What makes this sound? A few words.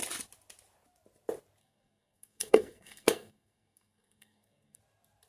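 plastic bag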